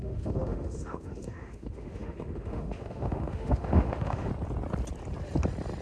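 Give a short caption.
Wind buffeting the microphone.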